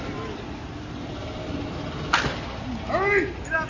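A single sharp crack of a slowpitch softball bat hitting the ball about two seconds in, over a steady outdoor background hiss.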